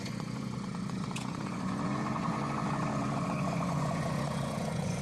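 Ossa trials motorcycle's two-stroke single-cylinder engine running at low revs while ridden slowly on grass. The revs rise a little and ease back in the middle.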